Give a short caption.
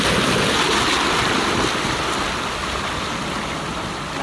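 Sea waves washing in.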